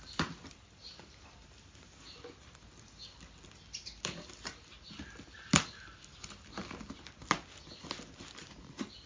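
Packing tape being picked at and pulled off a cardboard box: scattered sharp snaps and rustling, the loudest snap about five and a half seconds in.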